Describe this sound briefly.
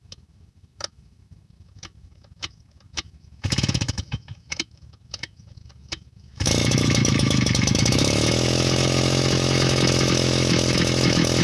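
Small engine of a Victa backpack power sprayer being started: a few clicks and a short pull of the starter cord.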